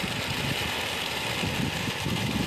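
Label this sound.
pigeon flock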